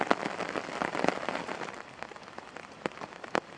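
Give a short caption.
Rain falling, a dense patter of many small drops.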